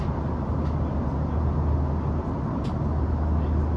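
Steady cabin rumble inside an Airbus A340-300 airliner, a deep even drone of engines and airflow, with a couple of faint clicks.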